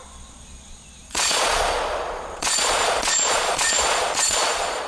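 Five shots from a Glock 44 .22 LR pistol, each followed by the ring of a round steel target being hit. The first comes alone about a second in, then four more follow about half a second apart, the ringing running on and fading after each.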